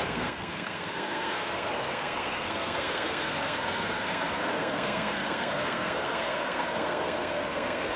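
Emirates Airbus A380-800's four jet engines at high thrust on its takeoff roll: a loud, steady jet engine noise.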